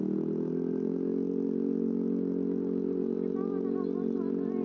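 Yamaha NMAX scooter's single-cylinder engine running through a deliberately leaking exhaust. Its pitch rises slightly in the first second, then holds steady.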